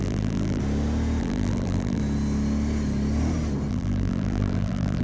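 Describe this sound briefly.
Kawasaki KVF 750 Brute Force ATV's V-twin engine running under way on a dirt trail, its pitch rising and falling with the throttle.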